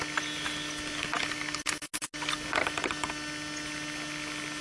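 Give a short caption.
Steady low electrical hum, with scattered sharp clicks and knocks.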